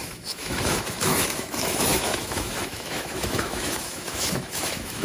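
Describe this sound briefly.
Paper wrapping around potted plants rustling and crinkling as hands pull and unwrap it, in irregular bursts.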